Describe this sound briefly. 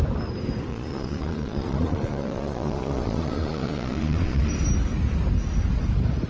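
Wind buffeting the microphone, a gusty low rumble.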